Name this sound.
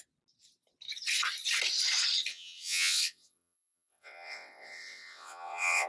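marker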